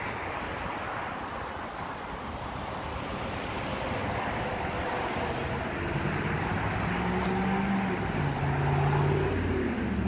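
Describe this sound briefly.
Interstate 90 expressway traffic passing below, a steady wash of tyre and engine noise.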